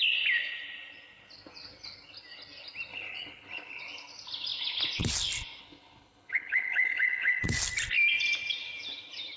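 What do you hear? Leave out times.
Birds chirping.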